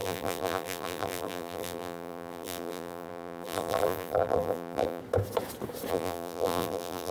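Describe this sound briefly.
Hand ratchet clicking in bursts as it snugs up the steering column shroud's mounting bolts.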